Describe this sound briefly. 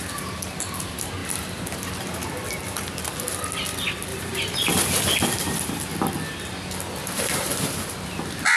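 House crows cawing: nine loud, harsh caws in four short bouts of two or three calls.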